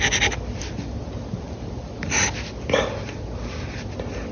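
Pencil scratching on paper in short strokes as lines are sketched: a quick run of strokes at the start, then a couple of single strokes past the middle. Faint overall.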